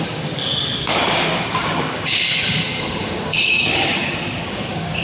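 Badminton rackets striking a shuttlecock in a doubles rally: three sharp hits a little over a second apart, echoing in a large hall.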